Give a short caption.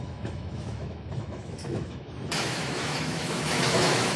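Passenger train running, heard at an open carriage door: a steady low rumble with occasional sharp wheel clicks.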